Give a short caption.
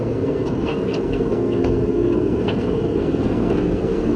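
Vekoma suspended family coaster climbing its lift hill: a steady mechanical hum from the lift drive.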